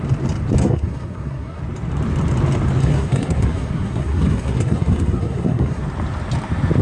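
Steady low rumble of an engine and tyres on the road, heard from inside a moving vehicle.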